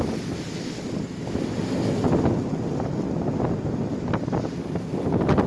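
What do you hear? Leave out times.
Wind buffeting the microphone over the rush of waves breaking and churning along the hull of a steel workboat under way in choppy sea, with scattered brief splashes.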